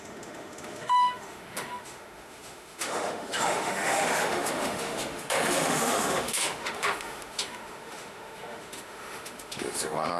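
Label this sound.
elevator chime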